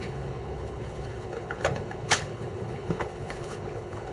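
Battery of a Dell XPS 17 (L702x) laptop being snapped into its bay, a few sharp plastic clicks with the loudest about two seconds in, then lighter clicks and a knock near the end as the laptop is turned over on the desk.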